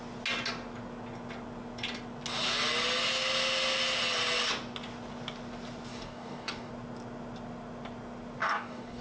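Cordless drill/driver running for about two seconds, driving a T30 Torx screw to fasten a hinge body to the steel enclosure frame; its motor pitch rises, holds and drops away as it stops. A few light clicks come before it, and a sharp clack comes near the end.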